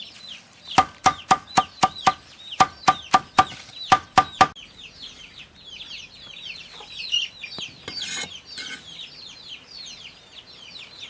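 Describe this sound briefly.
Cleaver chopping on a wooden cutting board.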